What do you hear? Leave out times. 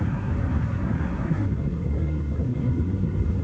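Steady low rumble of airliner cabin noise from engines and rushing air, heard from a window seat over the wing in flight.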